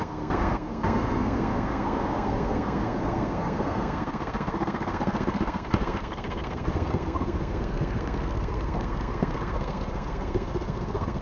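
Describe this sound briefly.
City street traffic noise.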